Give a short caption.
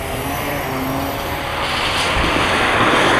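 A car passing on a wet road.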